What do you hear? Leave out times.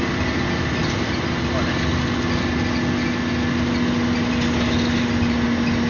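Plaxton Centro single-deck bus heard from inside the passenger saloon while under way.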